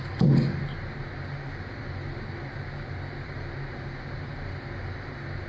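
A single sharp knock on a hard surface about half a second in, then a steady low hum of room tone.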